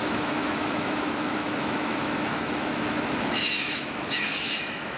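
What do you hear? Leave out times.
Sawmill drop saw trimmer running, its 28-inch saws driven hydraulically by a line shaft, with chain conveyors carrying boards: a steady mechanical whir with a few steady tones.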